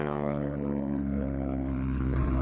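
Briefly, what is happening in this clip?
North American Harvard's Pratt & Whitney R-1340 Wasp radial engine and propeller running loud at high power as the aircraft passes. The engine note slowly drops in pitch.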